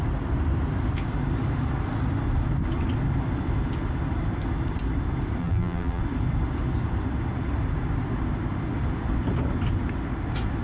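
Commercial tumble dryer running on high heat with a load of towels and dressing gowns: a steady low rumble from the turning drum and the fan, with a few light clicks and knocks as the load tumbles.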